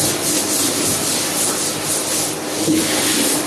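Cloth duster wiping chalk off a chalkboard in quick back-and-forth strokes, a soft rhythmic rubbing hiss of about three strokes a second. A short low knock comes about three seconds in.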